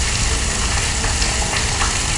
愛知 豊田 maintenance hatch water